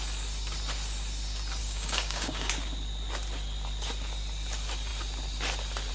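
Bare feet walking over dry leaf litter: irregular crunches and rustles of dead leaves, with a sharper crunch about two and a half seconds in and a pair of louder ones near the end.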